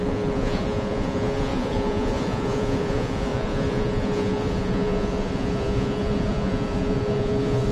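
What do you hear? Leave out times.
Steady mechanical hum with a held mid-pitched tone and a low drone beneath it, a few faint clicks and knocks over it.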